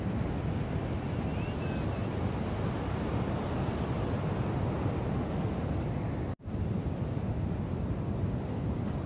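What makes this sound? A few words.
rushing water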